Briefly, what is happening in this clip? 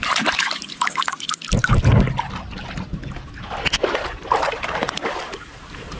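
Shallow muddy water splashing and dripping, with irregular sloshes and trickles and a few dull low thumps.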